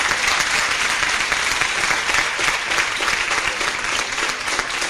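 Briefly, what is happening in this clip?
Audience applauding, breaking out all at once and holding steady as a dense patter of many hands clapping.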